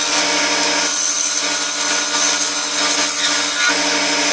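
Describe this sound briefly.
Wood lathe running while a turning tool cuts across the face of a spinning wooden bowl blank.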